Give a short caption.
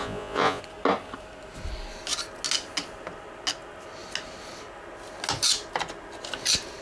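Sharp clicks and light scraping as sticky residue is picked out of a stopped paper shredder's cutters.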